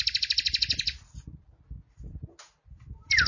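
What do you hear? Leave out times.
Bar-winged prinia (ciblek kristal) singing its rapid, dense buzzing trill.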